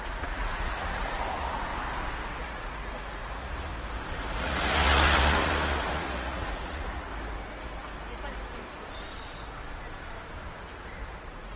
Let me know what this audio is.
Soundscapes > Urban
20251118 TorresiBages AndreuLucia
Urban Ambience Recording in collab IE Tramunta, Barcelona, Novembre 2025. Using a Zoom H-1 Recorder. In the context of "Iteneraris KM.0" Project.